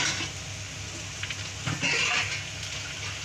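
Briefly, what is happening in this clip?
Chopped garlic and ginger frying with browned onion in a metal kadhai, a steady sizzle, while a metal spoon stirs them, clicking and scraping against the pan.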